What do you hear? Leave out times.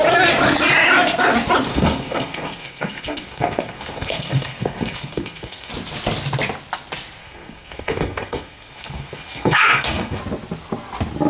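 Pinscher puppies barking and yapping in play.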